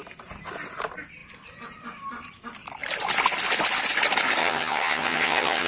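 Water splashing and sloshing hard as a hand churns a toy about in a basin of muddy water, starting about halfway through. Before that, quieter clatter of plastic toy trucks being handled in a tub.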